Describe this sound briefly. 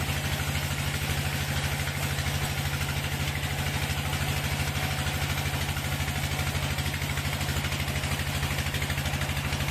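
Band sawmill running steadily, its blade cutting lengthwise through a large log: a constant machine drone with the hiss of the saw in the wood.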